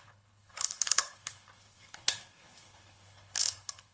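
Scattered metal clicks and clinks of a socket tool and small bolts as the valve body bolts of a 6L90E transmission are worked loose: a cluster about a second in, a single sharp click a little after two seconds, and a short burst near three and a half seconds, over a steady low hum.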